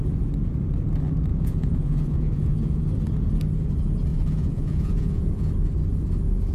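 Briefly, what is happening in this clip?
Steady cabin rumble of an Airbus A330-900neo taxiing at low power, its Rolls-Royce Trent 7000 engines giving an even hum, heard from a window seat over the wing.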